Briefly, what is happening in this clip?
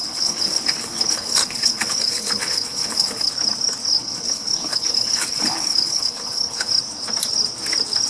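Steady, high-pitched, rapidly pulsing trill of insects.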